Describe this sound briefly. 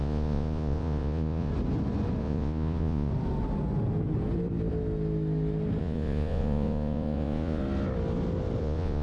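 Yamaha MT-10's crossplane inline-four engine running loud through a LeoVince decat exhaust on the move.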